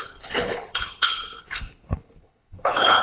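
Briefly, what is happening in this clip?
Metal spoon or ladle clinking and scraping against a stainless-steel pressure cooker pot as peas are added to the gravy and stirred.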